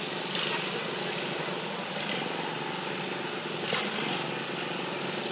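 A John Deere garden tractor's engine running steadily under load as it drags a tractor-pull sled through dirt.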